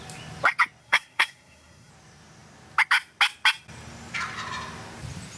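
Osceola wild turkey gobbler gobbling twice, about two seconds apart, each gobble a quick rattling run of notes.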